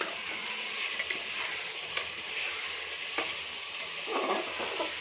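Mutton and potato curry sizzling in its masala in an open pressure cooker while being stirred with a steel spoon, the stage where the meat is sautéed in the spices. The spoon scrapes and clinks against the pot several times over a steady sizzle.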